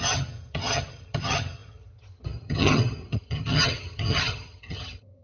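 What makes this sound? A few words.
file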